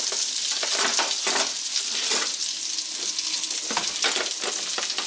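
Metal kitchen utensils clattering and clinking as a hand rummages through a utensil drawer, over a steady hiss.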